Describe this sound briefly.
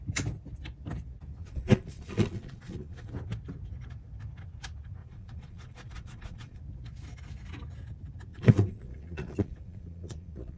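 Scattered clicks, clinks and knocks of hand tools and metal hardware while a throttle pedal is being mounted, with a few sharper knocks spread through.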